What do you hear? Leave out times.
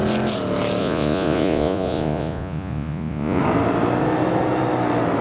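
Drag boat engines running at full throttle down the course, with the engine note shifting in pitch.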